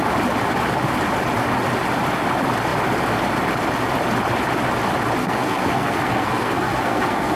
In Farmland, Water sound
Zoom H2n MS +XY